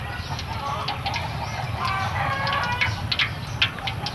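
Chickens clucking, a string of short repeated calls throughout.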